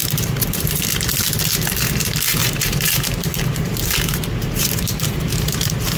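A foil trading-card pack wrapper being torn open and crinkled in the hands: a dense run of crackles and crinkles, over a steady low hum.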